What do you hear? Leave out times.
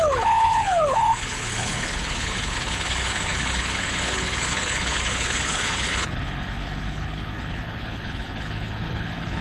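Diesel engines of ACE 12XW hydraulic cranes running in a steady, deep drone as they pull a loaded truck out of mud.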